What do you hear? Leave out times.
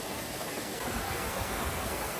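Running water rushing steadily, a forest stream or waterfall, its tone changing abruptly a few times along the way.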